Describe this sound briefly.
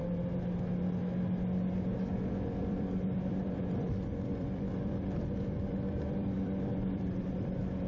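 Mitsubishi Pajero Mini kei SUV engine running at a steady cruise, heard from inside the cabin as an even hum, with the rumble of tyres on packed snow.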